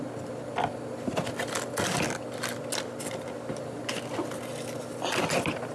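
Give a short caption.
Scissors snipping sheets of dried nori seaweed, with crisp cuts and crinkling of the brittle sheets.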